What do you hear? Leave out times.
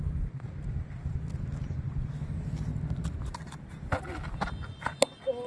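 Low wind rumble on the microphone.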